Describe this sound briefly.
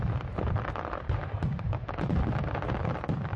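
Aerial fireworks shells bursting in a dense, continuous barrage of booms and crackles.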